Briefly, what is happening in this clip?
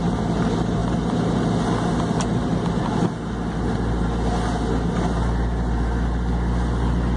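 Steady engine hum and road noise inside a moving vehicle's cabin, with two brief small dips in level.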